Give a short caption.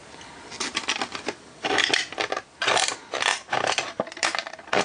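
Tin snips cutting thin tin-can sheet metal along marked lines.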